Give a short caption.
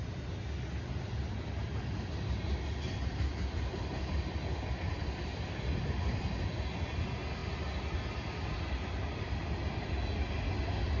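Freight cars of a Florida East Coast train, ballast hoppers and tank cars, rolling past over a road crossing: a steady heavy rumble of steel wheels on rail that grows a little louder.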